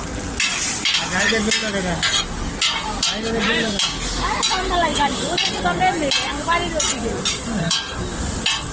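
Penne and beaten egg sizzling in a large shallow metal pan, with a flat metal spatula scraping and striking the pan once or twice a second as the food is tossed.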